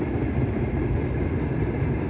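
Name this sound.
freight train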